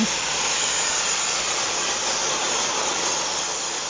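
Narrow-gauge steam locomotive venting steam low at its front, a steady hiss that fades near the end.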